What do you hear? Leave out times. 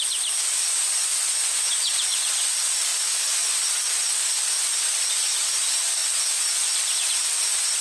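Insect chorus.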